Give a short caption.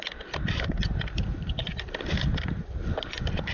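Irregular sharp metallic clicks and clacks of shotgun shells being handled and loaded into a semi-automatic shotgun, opening with a bright ringing click, over a low rumble.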